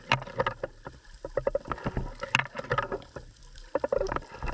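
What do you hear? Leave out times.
Underwater sound picked up by a submerged camera: surging water noise with many irregular clicks and knocks and a low hum, rising and falling in loudness.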